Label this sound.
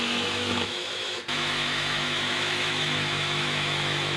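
jigsaw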